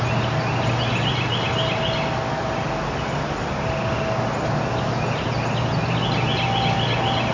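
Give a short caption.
Outdoor park ambience.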